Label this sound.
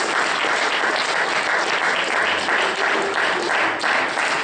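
applause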